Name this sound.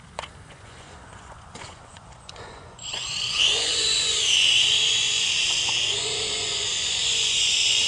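quadcopter drone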